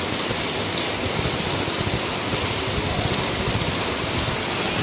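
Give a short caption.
Steady rain falling on trees, grass and paving: a continuous, even hiss.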